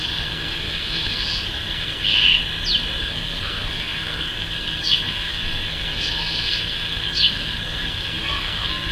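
Garden birds calling: three short, high notes, each sweeping quickly downward, a couple of seconds apart, over a steady high-pitched hiss.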